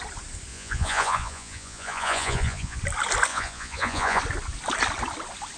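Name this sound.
water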